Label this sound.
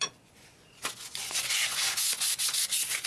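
sandpaper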